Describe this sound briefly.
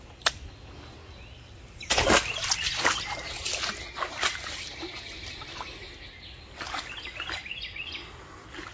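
Small birds chirping in quick repeated phrases, over irregular crunching, knocking and sloshing steps through a shallow creek.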